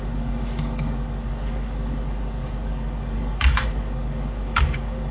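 Computer keyboard keys and mouse buttons clicking a few times, the loudest pair about three and a half seconds in, over a faint steady electrical hum.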